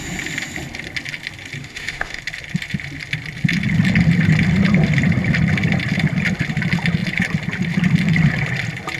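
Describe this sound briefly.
Underwater scuba breathing through a regulator.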